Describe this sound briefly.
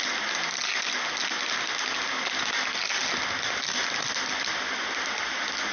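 Plastic foil wrapper of a Topps Chrome baseball card pack crinkling and crackling as it is handled and opened by hand. There are many small sharp crackles.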